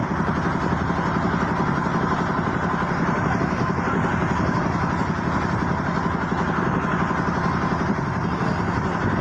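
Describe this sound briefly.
A boat's engine running steadily at cruising speed, a constant loud hum with no change in pitch.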